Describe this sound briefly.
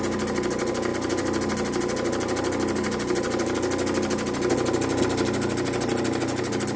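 Lapidary grinding machine running steadily, an agate being ground on its 80-grit wheel. The motor hum is steady, with a slow regular pulsing.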